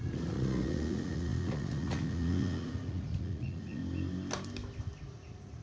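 Pieces of firewood knocking and clattering in sharp clicks as they are picked from a pile, the loudest about four and a half seconds in, over a low motor drone that fades away in the second half.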